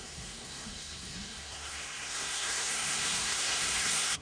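Jaggery and water sizzling in a hot nonstick pan as they melt into syrup. The hiss swells about two seconds in and cuts off suddenly shortly before the end.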